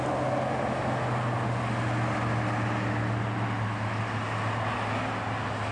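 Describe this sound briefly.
Road traffic passing close by.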